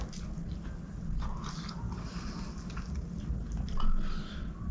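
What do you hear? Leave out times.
Close-miked eating sounds: chewing and wet mouth clicks and smacks from a mouthful of rice and chicken curry eaten by hand, in a quick irregular string.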